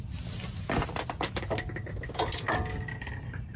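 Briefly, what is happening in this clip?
Ratchet wrench clicking in short runs, with scattered metal clinks and knocks of tools on steel, as the brake caliper bracket bolts are run in.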